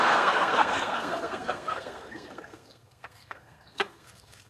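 A burst of group laughter, like a canned laugh track, loud at first and fading out over about two seconds. A couple of sharp clicks follow near the end.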